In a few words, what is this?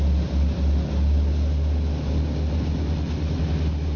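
boat engine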